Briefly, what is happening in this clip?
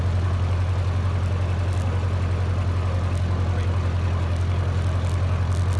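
Small antique tractor's engine running steadily as the tractor drives along, a constant low drone.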